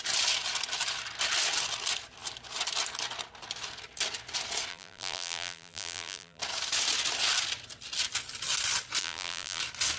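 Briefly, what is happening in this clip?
Sheets of parchment paper being handled, crinkling and rustling irregularly as they are pulled out and laid flat, with some tearing.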